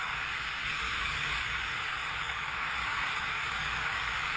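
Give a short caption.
Rushing wind buffeting a helmet-camera microphone during a fast speed-riding descent, a steady roar that swells and eases.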